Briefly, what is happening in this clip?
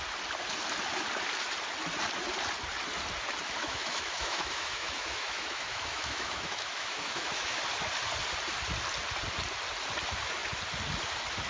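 Small waves washing in shallow lake water.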